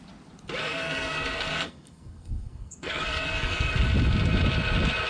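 Truck camper's electric jack motors whining steadily in two runs, a short one about half a second in and a longer one from about two and a half seconds in, each starting with a slight rise in pitch as the motors spin up, with low rumbling under the second run.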